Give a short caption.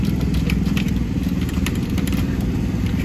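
A steady low mechanical hum in the background, with faint scattered clicks of hand tools working on a bolt.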